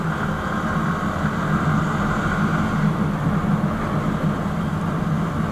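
Sport motorcycle's engine running steadily while riding at an even speed, with a constant rush of wind noise.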